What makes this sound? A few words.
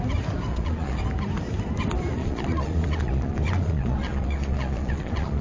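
goose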